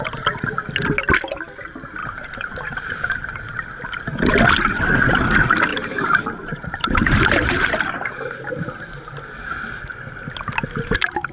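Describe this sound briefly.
Scuba diver breathing through a regulator, heard underwater.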